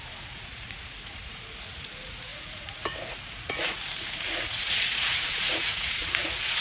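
Beetroot, carrot, peas and boiled potato sizzling in a metal kadai. About three seconds in a spatula knocks twice against the pan, then stirs and scrapes through the mix, and the sizzling grows louder.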